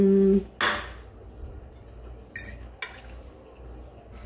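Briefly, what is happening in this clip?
A metal fork clinking against a ceramic plate a few times.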